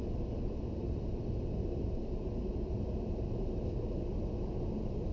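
Steady low rumble of road and engine noise heard inside a car's cabin while it cruises along a motorway.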